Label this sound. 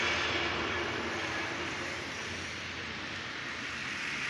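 truck engine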